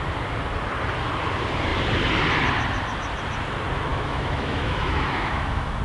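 Distant vehicle noise swelling to a peak two or two and a half seconds in, then fading away, over a steady low rumble.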